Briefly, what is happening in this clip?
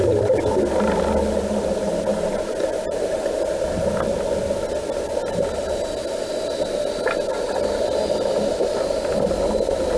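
Muffled underwater sound picked up by a submerged camera: a steady low rush of water moving past as the diver swims, with scattered faint clicks and knocks.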